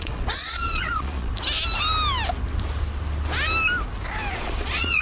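Newborn kittens mewing: a series of short, high-pitched cries, each rising then falling in pitch, about seven across a few seconds.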